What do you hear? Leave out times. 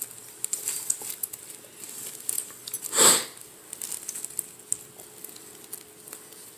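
Kittens lapping and eating a wet mash of canned food and kitten milk replacer from stainless steel bowls: faint, irregular wet clicks and smacks.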